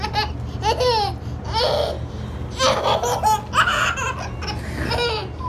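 Baby laughing in repeated bursts, about one round of laughter each second.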